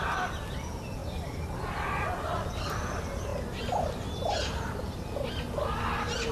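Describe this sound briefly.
Backyard birds calling.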